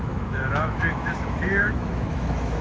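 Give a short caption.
City road traffic: a steady low rumble of passing vehicles.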